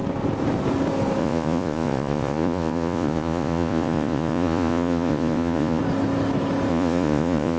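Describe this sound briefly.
Jet boat running at speed across open water: a steady engine drone mixed with rushing water and wind on the microphone.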